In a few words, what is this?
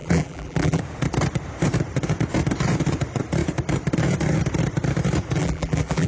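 fireworks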